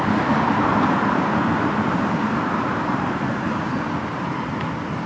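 Steady street noise of distant road traffic, slowly fading.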